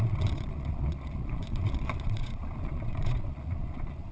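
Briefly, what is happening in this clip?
Car driving over a rough, rocky desert track: a steady low engine-and-road rumble with scattered knocks from the rough ground.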